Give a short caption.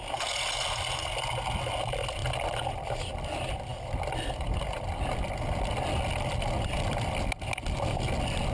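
Steady rumble of wind and vibration on a handlebar-mounted GoPro Hero 1 in its housing as a cyclocross bike rolls over rough grass, with a few sharp knocks from bumps.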